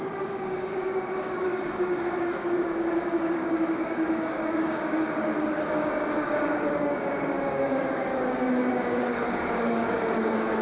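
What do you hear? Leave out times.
Moscow metro train pulling into the station. Its motor whine slides slowly down in pitch as it slows, over a rumble that grows steadily louder as it approaches.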